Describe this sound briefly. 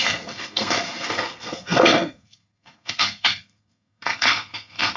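Hands handling packaging and plastic parts.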